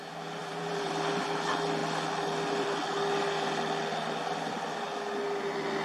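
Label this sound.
excavator engine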